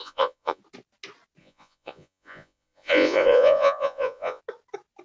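Two men laughing: short breathy bursts of laughter, then about three seconds in a long, high-pitched squealing laugh that breaks up into short gasps.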